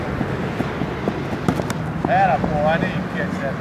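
Voices calling out with rising-and-falling pitch in the second half, over a steady low hum. Two sharp knocks come a little before halfway.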